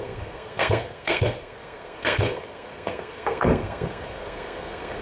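Pneumatic brad nailer driving nails into plywood: four sharp double cracks, roughly one every half second to second. A softer knock follows about three and a half seconds in.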